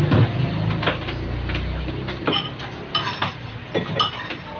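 Irregular light clinks and taps of a metal spoon against ceramic bowls and plates while food is served and eaten at the table.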